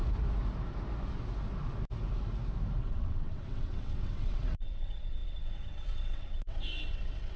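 Low, steady road and engine rumble of a vehicle on the move, broken by several abrupt cuts. A thin steady whine runs through the middle, and a brief high-pitched sound comes near the end.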